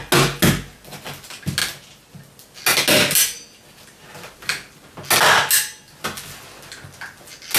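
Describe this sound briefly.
Hand staple gun firing staples through fleece fabric into the boat frame.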